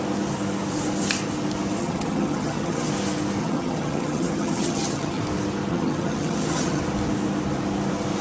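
Steady mechanical hum with a couple of constant low tones, unchanging throughout, with a few faint brief brushing sounds.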